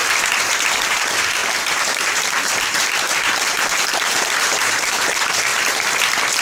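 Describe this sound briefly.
Audience applauding.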